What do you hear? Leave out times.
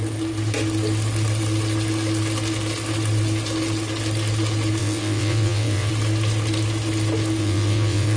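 Chicken feet browning in a hot pan, sizzling steadily, with a few sharp clicks of a utensil against the pan. A steady low hum runs underneath.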